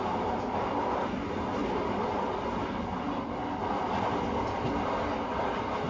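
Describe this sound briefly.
Running noise of a passenger train heard from inside the carriage.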